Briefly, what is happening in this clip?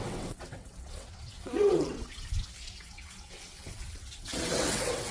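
Water from a garden hose spraying against a car's sill and underbody.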